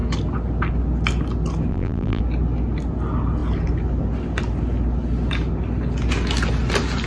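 A person chewing tater tots close to the microphone: faint, scattered crunchy clicks, with a denser run of louder clicks a little before the end.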